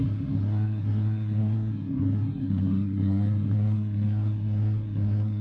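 Regular-cab pickup truck's engine revving hard through a burnout, its sound swelling and dipping about every two-thirds of a second.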